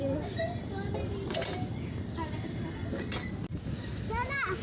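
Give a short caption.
Children playing: indistinct children's voices and calls, with a couple of short knocks in between.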